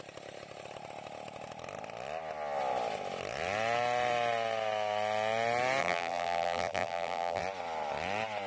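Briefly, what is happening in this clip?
Two-stroke chainsaw cutting a felled log.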